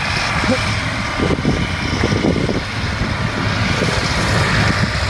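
Motor grader's diesel engine running steadily, a continuous low hum, with a brief drop-out just after the start.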